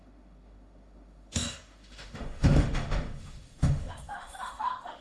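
A sudden clatter, then heavy thumps and knocks as a man drops to the kitchen floor in a mock faint. Near the end comes a quick run of short, high-pitched sounds.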